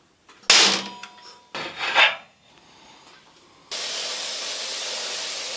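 Metal workshop sounds: a sharp clank that rings briefly, a short scrape, then a steady hiss starting about three and a half seconds in.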